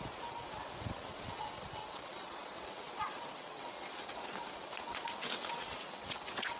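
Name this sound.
insects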